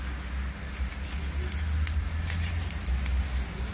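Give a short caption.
Metal knitting needles clicking lightly and irregularly against each other as wool yarn is worked stitch by stitch, over a low rumble of hands handling the work.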